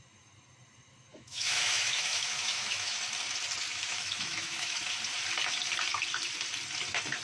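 Dried anchovies (ikan teri) tipped into already-hot cooking oil in a wok. About one and a half seconds in they catch with a sudden loud sizzle that runs on steadily, with scattered pops and crackles.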